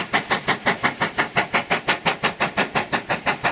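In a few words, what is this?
steam locomotive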